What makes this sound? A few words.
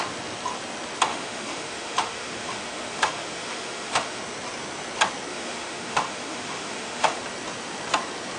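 clock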